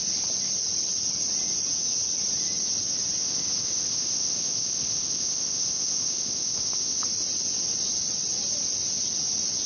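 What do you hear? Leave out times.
Cicada chorus: a steady, high-pitched drone at an even level.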